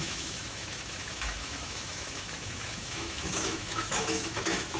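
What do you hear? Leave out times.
A pot of stew sizzling steadily on the hob, a constant hiss.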